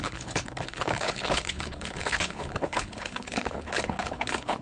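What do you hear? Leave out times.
Latex modelling balloons rubbing and squeaking under the fingers as a small 160 balloon bow is twisted onto a lobe of an inflated 6-inch heart balloon. It comes as a dense, uneven run of short squeaks and crinkles.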